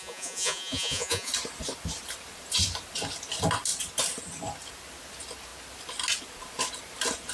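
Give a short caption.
Near-quiet room with faint, irregular clicks and light taps of kittens moving and playing about the floor, a few slightly louder knocks among them.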